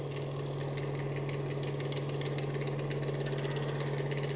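Candy floss maker running: its spinning head's motor makes a steady low hum with a fast, fine rattle.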